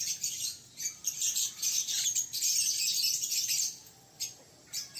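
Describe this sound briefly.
Peach-faced lovebird of the violet opaline colour form chattering: rapid, shrill chirps in two long bouts.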